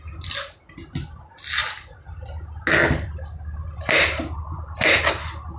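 Knife slicing through watermelon rind and striking the cutting board: about six sharp cuts, roughly one a second, the loudest a little past halfway.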